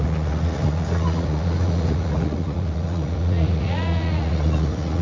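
The engine pulling a hayride wagon, a steady low drone under the rumble of the moving wagon. A high-pitched voice calls out about three and a half seconds in.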